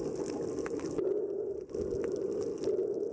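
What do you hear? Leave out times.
Muffled underwater ambience picked up by a submerged camera.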